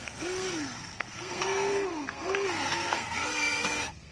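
Huina radio-controlled toy excavator's small electric motors whirring as the boom and bucket move. There are about six short whirs, each rising in pitch, holding steady, then falling away, with a few faint clicks. They stop abruptly just after four seconds in.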